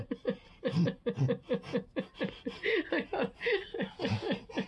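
Quick, unintelligible voice chatter in short, laugh-like syllables, about four or five a second.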